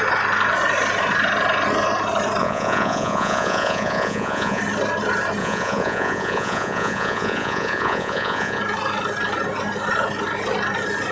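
Borewell drilling rig running steadily: a dense, continuous mechanical noise with a constant high whine.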